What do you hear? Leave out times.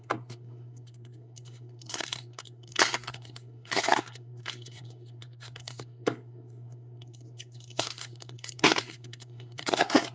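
Foil trading-card packs (Panini Contenders football) being torn open and crinkled by hand: a string of short, sharp rips and crackles at irregular intervals. A steady low hum runs underneath.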